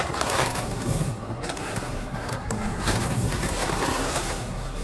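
Thin plastic carry-out bag being handled, crinkling and rustling on and off, over a steady low hum.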